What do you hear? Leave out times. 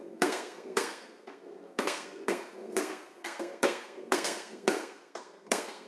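Stickhandling on plastic dryland flooring tiles: a hockey stick blade knocks a ball from side to side and slaps the tile surface.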